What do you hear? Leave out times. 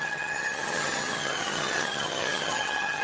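Electric overhead crane carrying a lifted N700 series Shinkansen car body: a steady whine of several tones that come and go and bend slightly in pitch, over a continuous hum.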